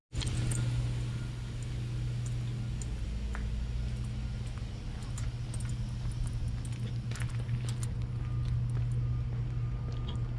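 A diesel semi truck idling with a steady low hum, scattered with light jingling clicks of keys.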